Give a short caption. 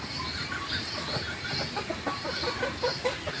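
Chickens clucking.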